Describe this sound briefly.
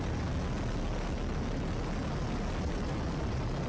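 Great Lakes biplane's engine and propeller running, loud and steady, with wind rushing over a camera mounted on the airframe.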